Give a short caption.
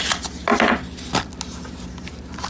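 Printed paper wrapper being peeled and torn off a small plastic toy capsule, with crinkling and light plastic clicks.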